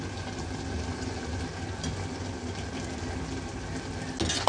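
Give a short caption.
Food frying in oil in an aluminium pressure cooker, with a steady sizzle.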